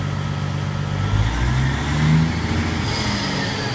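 Caterpillar 3406B inline-six diesel running in the truck cab after a fuel-filter change, back to steady running with fuel pressure up to about 50 psi. The engine rises in pitch briefly around the middle and settles back. A high whine falls away near the end.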